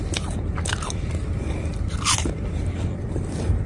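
Crunchy cheese puffs being bitten and chewed close to the microphone: a few sharp crunches, the loudest about two seconds in, over a steady low hum.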